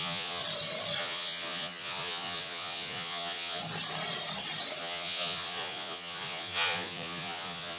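Coconut-batter fritters (nadia bara) deep-frying in hot oil in a wok: a steady faint sizzle with scattered sharp crackles and pops.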